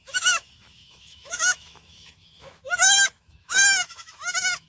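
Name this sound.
goat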